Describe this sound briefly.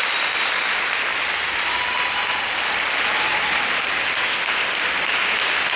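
Audience applauding steadily.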